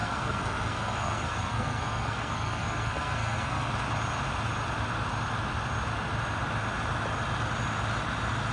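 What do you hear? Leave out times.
Diesel engine of a heavy wrecker tow truck running steadily as a low hum, powering its boom winch while it lifts a car out of the water.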